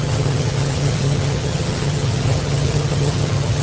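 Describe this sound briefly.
MasterCraft wakeboard boat's inboard engine running steadily at towing speed, with wind rushing over the microphone and the wake churning behind the boat.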